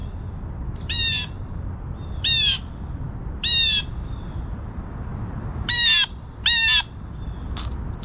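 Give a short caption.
Blue jay calling over and over: loud, short down-slurred calls given in twos and threes. A steady low rumble runs underneath.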